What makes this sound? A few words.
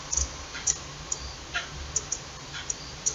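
crochet hook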